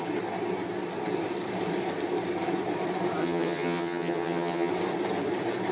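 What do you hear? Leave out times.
Old meat mincer running steadily, a constant mechanical hum with a grainy grinding noise over it as meat is forced through the plate.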